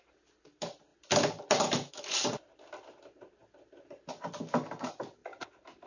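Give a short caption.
Steel pipe clamps being laid across a pine board tabletop and set: scattered clanks and knocks of the pipes and clamp jaws against the wood, with clicking from the clamp jaws.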